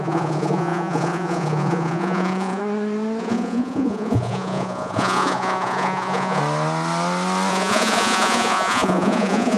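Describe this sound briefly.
Rally car engines revving hard, one car after another, each accelerating away with the pitch climbing through a gear and dropping at each change. Among them is a Mk2 Ford Escort.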